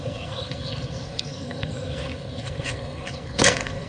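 A fishing slingshot released once, about three seconds in, with a single sharp snap of its rubber bands as it fires a groundbait ball.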